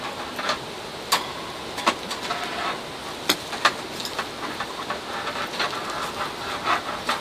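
Steady patter of rain, with the wet smearing and plastic-glove rustle of chili paste being rubbed onto pork ribs, and a handful of sharp taps scattered through it.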